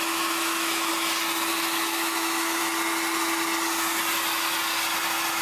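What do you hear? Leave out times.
Hand-held hair dryer running on its low setting: a steady rush of air with an even motor hum.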